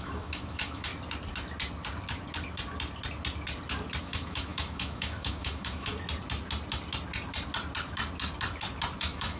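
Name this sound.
hammer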